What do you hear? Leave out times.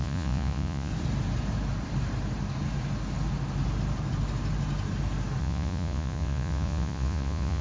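A 1969 Ford Mustang Mach 1's V8 idling steadily through its dual exhaust, a deep rumble.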